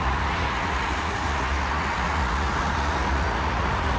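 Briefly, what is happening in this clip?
Road traffic at an intersection: cars passing.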